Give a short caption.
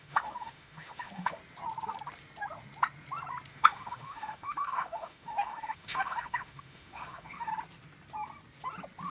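A flock of Bronze Orlopp turkeys calling: hens chirping continuously in many short, overlapping calls, with a few sharp clicks.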